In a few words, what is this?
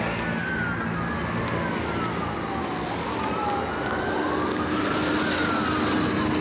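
siren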